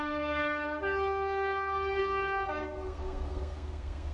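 Class 20 diesel locomotive's two-tone horn sounding: a low note, a step up to the higher note about a second in, then a brief return to the low note that dies away before the end, over a steady low rumble.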